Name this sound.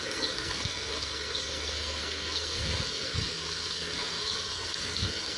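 bird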